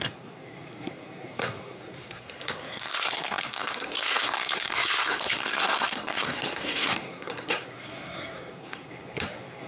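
A foil trading-card pack wrapper being torn open and crumpled by hand: a loud crinkling that starts about two and a half seconds in and stops about four seconds later.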